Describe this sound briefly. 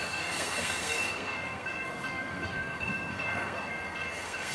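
Grade-crossing warning bells ringing steadily throughout.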